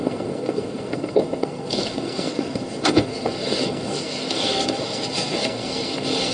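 Steady low hum of a car rolling slowly, heard from inside the cabin. Two sharp clicks come a little under two seconds apart, the second the louder.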